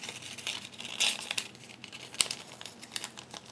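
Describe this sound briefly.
Chart paper crinkling and crackling irregularly in the hands as it is folded and creased.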